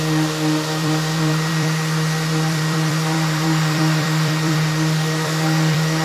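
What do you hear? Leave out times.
Random orbital sander running steadily on a wood slab with 150-grit paper, together with its hose-connected dust extractor.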